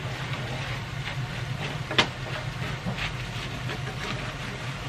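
Wooden chopsticks tapping and scraping against a frying pan while breaking up scrambled egg into fine crumbs, with a sharper tap a little past two seconds in, over a steady low hum and hiss.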